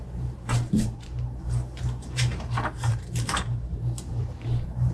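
Paper sticker sheet crackling and rustling as stickers are peeled off and pressed down by hand, a run of short irregular crinkles and taps. A low, evenly pulsing hum runs underneath.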